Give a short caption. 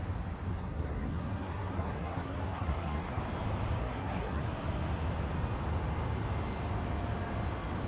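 Steady low rumble of the jet engines of Boeing 757 and 737 airliners moving on the ground.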